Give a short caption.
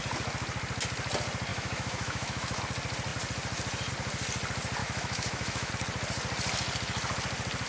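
A small engine running steadily at an even speed.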